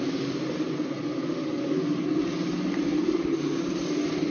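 Hard plastic wheels of a push-along ride-on toy car rolling over a tiled floor, making a loud, steady drone.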